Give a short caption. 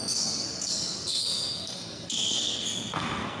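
Basketball shoes squeaking on a gym's hardwood floor in a string of short, high squeaks.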